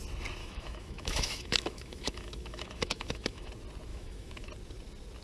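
Scattered clicks and knocks of fishing gear being handled on a plastic fishing kayak, bunched together in the middle, over a steady low rumble of wind on the microphone.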